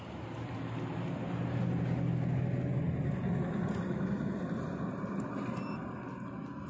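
A motor vehicle passing by, its engine and road noise swelling to a peak about two and a half seconds in and then fading away.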